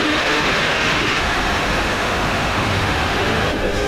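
Street traffic noise: a steady rush of passing vehicles, with a faint engine note rising slowly near the end.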